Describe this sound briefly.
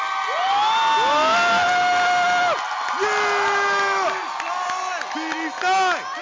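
Crowd cheering and whooping.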